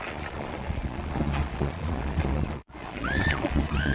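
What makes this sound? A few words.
wind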